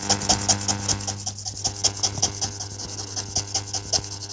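Nail buffer rubbed quickly back and forth over a gel-top-coated false nail tip: a faint, rhythmic scratchy rasp at about five strokes a second, weakening slightly after a second and a half. The cured top coat is being buffed matte so acrylic paint will grip it. A low steady hum sits underneath.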